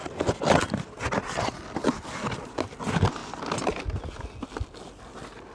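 A cardboard shipping box is opened by hand: one loud sharp rip about half a second in, then scattered rustling and scraping of cardboard and packaging that fade out near the end.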